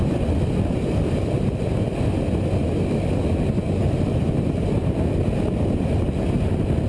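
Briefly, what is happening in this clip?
Steady, muffled rumble of wind and engine noise from a motorcycle cruising along a road.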